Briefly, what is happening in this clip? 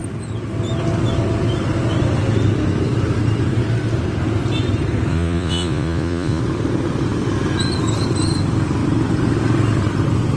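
Steady low rumble of road traffic, engines running, with a few faint ticks and high chirps over it.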